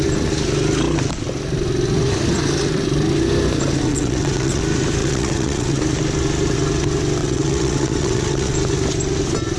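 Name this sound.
ATV engine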